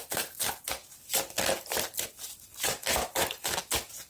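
A deck of large divination cards being shuffled in the hands: a quick, irregular run of short card snaps and slaps.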